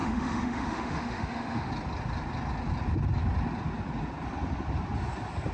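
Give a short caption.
City bus passing close by and pulling away down the street: engine and tyre noise with a low rumble.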